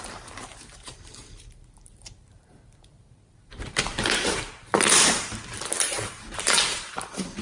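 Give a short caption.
Hands squeezing, stretching and folding blue slime mixed with floam beads.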